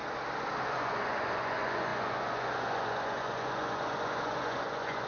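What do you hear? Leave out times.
Suzuki Jimny JA11's 660 cc three-cylinder engine idling steadily with the air-conditioning running for a refrigerant recharge.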